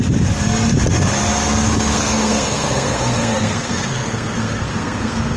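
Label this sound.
car engine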